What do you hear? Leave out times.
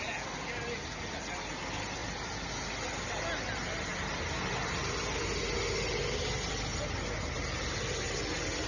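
Continuous biochar carbonization machine running: a steady mechanical noise from its motors, rotary valves and conveyors, with a faint thin high whine.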